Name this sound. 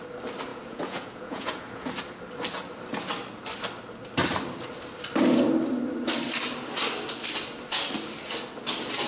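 footsteps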